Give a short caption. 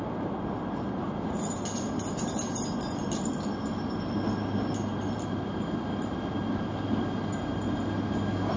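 E3-series Yamagata Shinkansen train running along the platform: a steady rumble that grows gradually louder.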